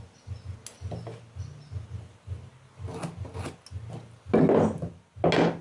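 A metal marking tool is scraped and slid across wooden boards by hand, with two loud scraping strokes about four and a half and five and a half seconds in. Between them is faint, irregular handling and rubbing on the wood.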